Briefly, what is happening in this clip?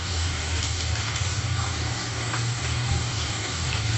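Marinated carrot slices frying in a little oil in a nonstick pan on a low flame: a faint sizzle with scattered small pops and crackles.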